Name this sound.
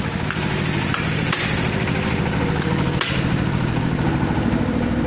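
hand tools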